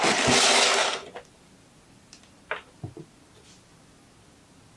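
A rustle and scrape of packaging lasting just over a second as a white mirror stand is drawn out of its box, followed by a couple of light taps as it is set down on a wooden floor.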